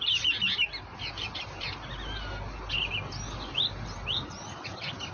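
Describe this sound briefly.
Songbirds singing, a rapid and continuous stream of overlapping high chirps and trills.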